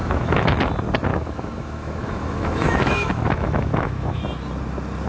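Bajaj Dominar 400's single-cylinder engine running steadily as the motorcycle rides along, with wind rushing over the microphone.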